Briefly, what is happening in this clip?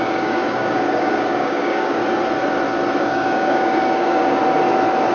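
Steady whirring hum of fish-store tank equipment such as pumps and filtration.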